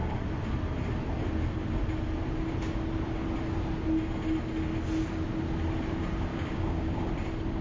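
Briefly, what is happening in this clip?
Ikarus 435 articulated bus heard from inside: the diesel engine's low rumble.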